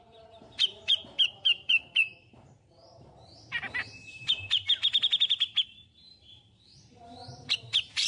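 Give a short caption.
Grey-cheeked bulbul (cucak jenggot) singing.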